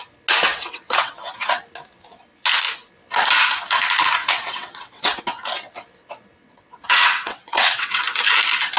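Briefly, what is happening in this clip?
Pennies and metal tweezers clattering and clinking against clear plastic tubs as coins are picked up and dropped in, in irregular bursts with short pauses between them.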